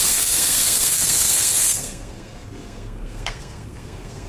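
A steady hiss that cuts off suddenly about two seconds in, followed by a few faint clinks of bowls being set on a serving plate.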